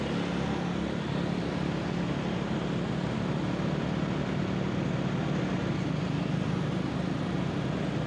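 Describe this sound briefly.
Motorcycle running at a steady cruising speed, its engine a steady low hum under road and wind noise, heard from the rider's own bike.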